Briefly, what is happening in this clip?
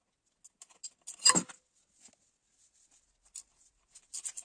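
Hand work with a three-jaw gear puller drawing a gear part out of an e-bike hub motor.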